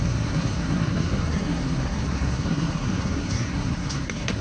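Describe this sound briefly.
A motorcycle engine idling steadily.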